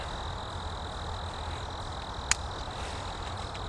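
A single sharp metallic click about halfway through, as the Beretta 21A's tip-up barrel is snapped shut on a round dropped straight into the chamber. A few faint handling ticks follow near the end, over a steady low background rumble.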